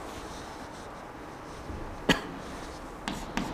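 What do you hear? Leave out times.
Chalk tapping and scraping on a chalkboard as an equation is written, in short sharp clicks.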